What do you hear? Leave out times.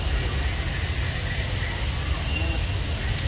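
Forest ambience: a steady high insect drone over a low wind rumble on the microphone.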